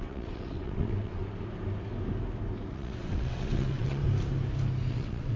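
Steady low rumble of a bicycle ride picked up by a handlebar-style action camera: wind buffeting the microphone and tyres rolling on a concrete path, with a brighter hiss joining about three seconds in.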